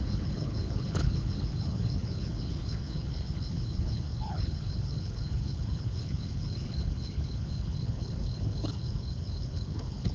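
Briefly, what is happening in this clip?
Forest insects chirping in a fast, even pulse with two high overlapping trills, over a steady low rumble of background noise. A few faint short rising calls come through now and then.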